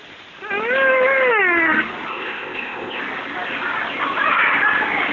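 A single drawn-out, high-pitched vocal cry lasting over a second, rising slightly and then falling away, heard faintly against near quiet.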